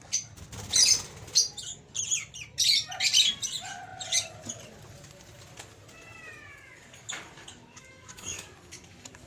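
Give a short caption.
Lovebirds at a nest box.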